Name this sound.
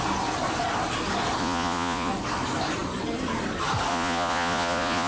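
running water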